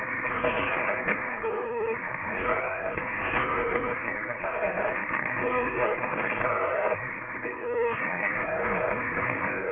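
HAARP transmitter signal received on shortwave AM tuners at 2.8 and 3.3 MHz: short tones about once a second, each about half a second long, alternating between a lower and a slightly higher pitch, over a steady bed of radio static hiss.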